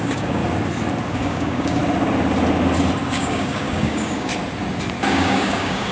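Steady street and traffic noise, with a few faint clicks and a sudden change in the background about four and a half seconds in.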